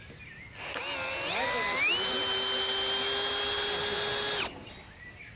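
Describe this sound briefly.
Electric power drill running in two bursts.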